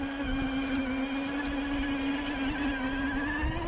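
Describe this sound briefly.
Robbe Rodeo 6x6 RC truck's electric drive motor and gears whining steadily.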